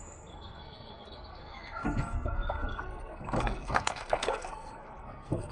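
A hooked mullet splashing and thrashing at the water's surface as it is played in to the net, with a cluster of splashes about four seconds in.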